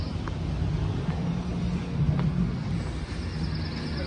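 Steady low rumble of outdoor city background noise, with a few faint clicks.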